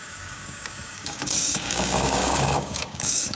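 Automatic glove label-sewing machine running a cycle: a stretch of rapid stitching in the middle, with two short bursts of air hiss from its pneumatic parts about a second and a half apart.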